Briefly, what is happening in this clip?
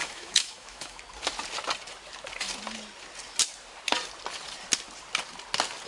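Dry sticks and twigs snapping and cracking: many sharp snaps scattered throughout.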